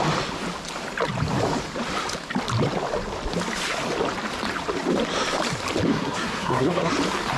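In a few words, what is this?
kayak paddle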